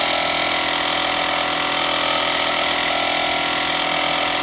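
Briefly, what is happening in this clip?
Air compressor running steadily, supplying a spray-painting job, with a broad hiss over its motor hum.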